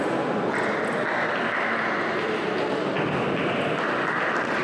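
Table tennis ball clicking off bats and table in a rally, sharp knocks roughly every half second over a steady background hiss.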